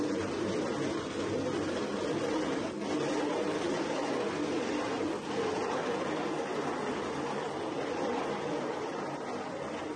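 Strong jet of water spraying against a silkscreen's mesh, washing the design out of the screen: a loud, steady rushing spray without a break.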